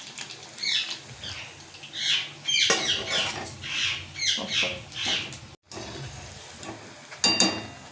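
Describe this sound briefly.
Semolina dough balls deep-frying in oil in a metal wok, the oil sizzling steadily with bursts of crackling. A wire skimmer clinks and scrapes against the pan as the balls are turned and lifted out.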